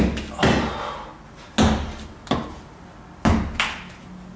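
A block of stiff potter's clay slammed down by hand onto a concrete floor to knead and soften it: six heavy thuds, coming in pairs.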